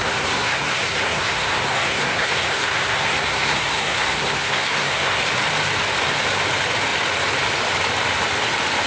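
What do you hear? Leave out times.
Heavy rain falling steadily: a dense, even hiss.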